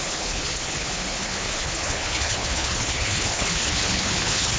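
A steady, even hiss with faint voices murmuring underneath.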